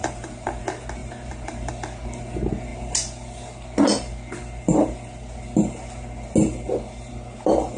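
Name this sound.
tabletop knocks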